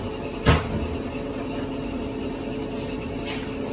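Steady motor hum with a constant tone. A sharp knock comes under a second in, with a softer thump just before it.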